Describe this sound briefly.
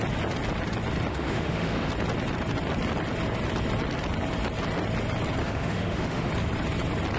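Helicopter engine and rotor noise inside the cabin: a loud, steady drone.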